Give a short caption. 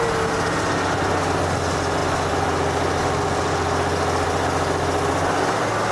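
Harvestline mobile cable yarder's engine running steadily under load as its cables haul the grapple carriage and a log along the skyline.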